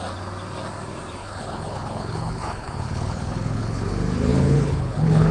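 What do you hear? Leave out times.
Handheld torch flame hissing steadily as it is passed over wet pour paint to pop bubbles.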